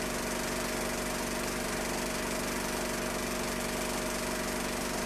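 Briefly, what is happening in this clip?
Home-movie film projector running with a steady mechanical hum.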